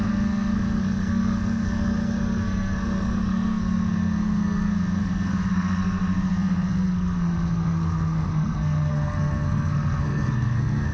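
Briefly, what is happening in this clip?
Snowmobile engine running steadily while riding along the trail.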